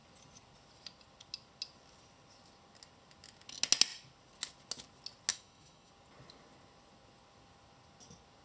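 Knipex revolving punch plier at work on leather: a few light metal clicks, then a loud cluster of snaps about three and a half seconds in as the punch goes through a strip of leather, followed by four sharp clicks over the next second and a half.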